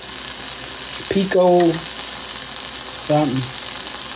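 Steady sizzling hiss from food in a heated electric grill-and-soup cooker, with a woman's voice briefly over it, twice.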